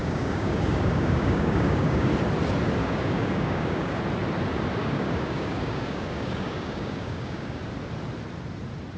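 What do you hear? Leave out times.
Ocean surf breaking and washing up a sandy beach.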